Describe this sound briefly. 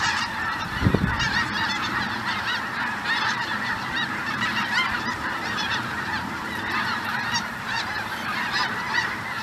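A huge flock of geese calling all together, a dense continuous clamour of overlapping honks.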